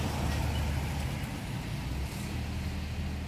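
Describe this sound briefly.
A motor vehicle passing on the road.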